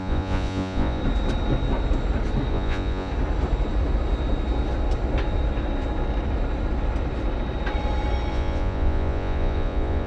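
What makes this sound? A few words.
steam locomotive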